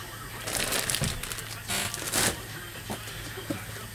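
Clear plastic bag around a jersey crinkling as it is handled, in two short spells of rustling about a second and two seconds in.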